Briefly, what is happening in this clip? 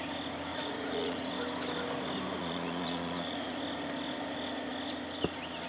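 Steady chorus of insects trilling, several shrill tones held at once, one pulsing evenly.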